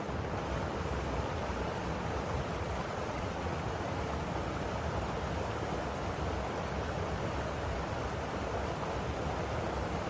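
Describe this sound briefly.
Creek water pouring over a low rock ledge and churning into a white-water pool: a steady, loud rushing.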